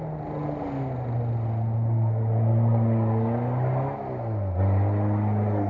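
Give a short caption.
Lada Niva engine revving hard under load while it drives through deep mud. Its pitch holds steady.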